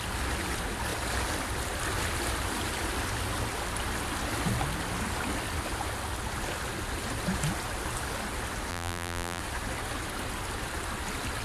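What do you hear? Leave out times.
Wide, fast river flowing past a rocky bank: a steady, even rush of moving water.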